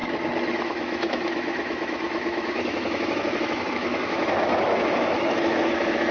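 Off-road motorcycle engine running steadily while riding, heard close up from on the bike; it gets a little louder about four seconds in.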